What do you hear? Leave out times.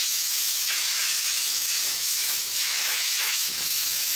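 Compressed-air blow gun blasting dust out of a paper panel air filter to clean it.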